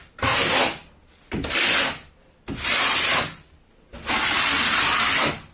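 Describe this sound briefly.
Steel plastering trowel scraping gypsum plaster across a drywall wall in about six sweeps, the last one the longest. The plaster is laid on thin and scraped down as it goes.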